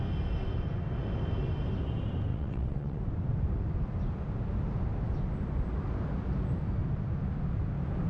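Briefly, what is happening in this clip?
City street traffic heard from a moving bicycle: a constant heavy low rumble of road and passing vehicles.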